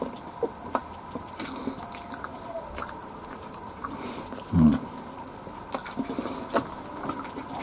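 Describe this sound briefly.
Close-mic'd chewing and biting of fried chicken pieces, with many small wet mouth clicks and crisp crackles.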